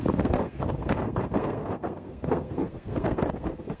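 Wind buffeting the camera microphone outdoors: uneven gusts of rumbling noise.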